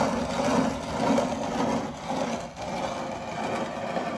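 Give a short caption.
Hand-cranked wooden grain mill grinding grain into flour.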